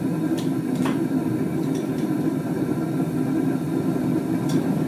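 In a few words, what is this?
gas burner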